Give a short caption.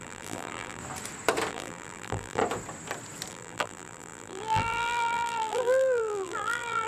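Scattered knocks and clicks of a plastic kayak being handled and slid off a car's roof rack, over a steady high insect buzz.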